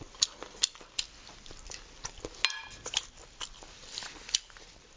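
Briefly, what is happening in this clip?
Close-miked eating of lamb shank: wet lip-smacking, sucking and chewing as meat is bitten and pulled off the bone, with frequent short clicks and a few louder slurps.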